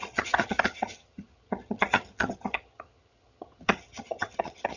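A drawing tool working on sketchbook paper in quick, short scratchy strokes as a pencilled line is softened. There are three runs of strokes with brief pauses between them.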